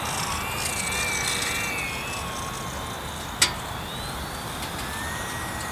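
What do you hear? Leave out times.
Outdoor ambience with the faint high whine of a HobbyZone Apprentice STOL S ultra-micro RC plane's electric motor and propeller flying overhead.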